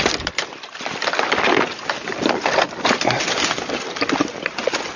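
Dry twigs and branches snapping and scraping and dead leaves crunching as a person pushes through dense, leafless brush: a busy, irregular run of cracks and rustles.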